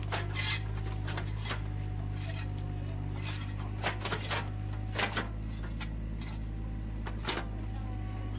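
Mini excavator's engine running steadily, with repeated short scrapes and clanks as its steel bucket digs into soil and broken brick.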